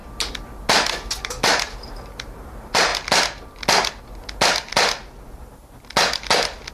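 Umarex Walther P38 CO2 full-metal blowback BB pistol firing about eleven quick shots in an irregular string, each a short sharp crack.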